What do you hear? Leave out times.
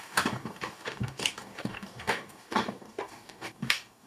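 Hands handling and fitting small parts on an RC car chassis.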